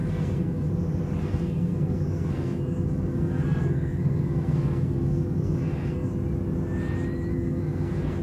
Wind generators are a green face of energy production in this area otherwise dominated by huge opencast brown coal mines and associated power stations. All are owned by the company RWE AG, one of the big five European energy companies. Each wind generator has different sound. Here the transformer close to the foot of the generator hums with the wind sounds.